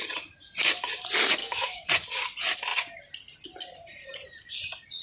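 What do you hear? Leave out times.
Scaly bhetki (barramundi) fish being pushed through a boti blade by hand: irregular crunching and scraping strokes as the steel cuts through scales and bone.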